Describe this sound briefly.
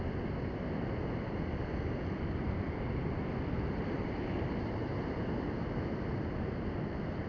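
Rough sea surf washing over a rocky reef platform: a steady rush of breaking waves and foam, with wind on the microphone.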